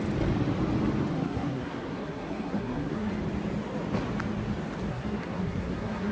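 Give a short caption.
Steady street traffic noise with a low, even engine hum.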